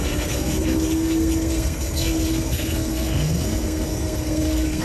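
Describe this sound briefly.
Low steady rumble with a steady humming drone that breaks off and resumes a few times, typical of a tram running.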